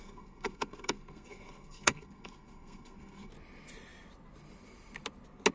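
A screwdriver undoing a screw in a car's plastic steering column cover: scattered sharp clicks and taps of tool on screw and plastic, the loudest about two seconds in and near the end.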